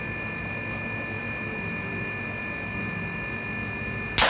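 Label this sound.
phone screen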